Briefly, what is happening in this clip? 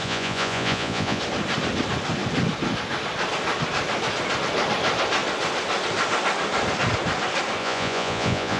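Steam-hauled passenger train behind ex-South Australian Railways locomotive 520 running along the track, heard from a carriage window: a steady rush of wheel, rail and steam noise, with wind buffeting the microphone.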